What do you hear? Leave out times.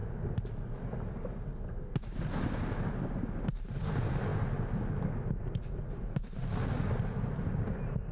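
Piromax Titanium Salute firework battery, 25 mm calibre, firing shot after shot.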